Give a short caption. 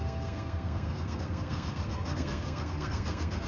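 Graphite pencil scratching on paper in a rapid run of short strokes as it draws lines and shades, over a low steady hum.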